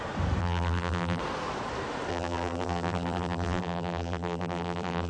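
Ansaldo Breda M32 low-floor tram passing, a steady rumble with a faint whine, mixed with city traffic noise and wind gusting on the microphone. The sound changes abruptly about four seconds in.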